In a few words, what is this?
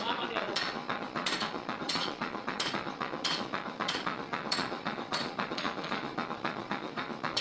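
blacksmith hammer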